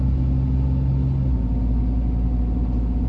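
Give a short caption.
Scania N230UD double-decker's five-cylinder diesel engine heard from inside the lower deck while the bus is under way. Its low drone shifts pitch in steps several times, with a fainter whine above it.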